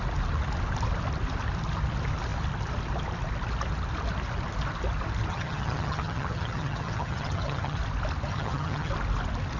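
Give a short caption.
Shallow, fast-running river rushing and rippling steadily over a submerged branch.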